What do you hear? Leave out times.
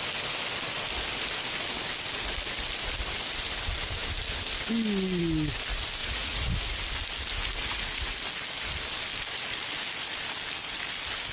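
Water from the Lower Emerald Pool waterfall streaming off a rock overhang as a heavy shower of drops, making a steady, rain-like hiss.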